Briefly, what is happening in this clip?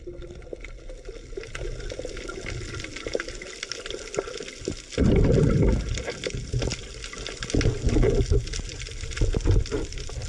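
Sea water sloshing and gurgling, mostly low in pitch.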